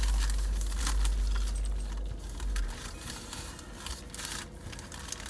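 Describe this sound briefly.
Paper food wrappers and napkins crinkling and rustling, with many small irregular clicks and crackles, over a steady low rumble inside a car.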